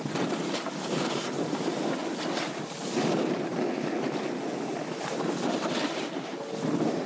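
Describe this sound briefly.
Snowboard sliding and carving down a groomed snow slope: a continuous rough scraping hiss of the board's edge on the snow, mixed with wind on the microphone, with occasional sharper scrapes.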